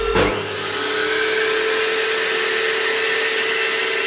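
Table saw switched on about half a second in, its motor winding up with a rising whine and then running steadily at speed. Under it is the steady hum of a dust collector that is already running.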